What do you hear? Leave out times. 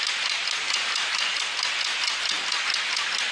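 Mechanical wind-up kitchen timer ticking.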